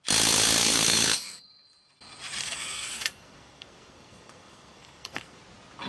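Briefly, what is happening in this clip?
Cordless impact wrench run on the nuts of a truck's wheel spacer at the bare hub.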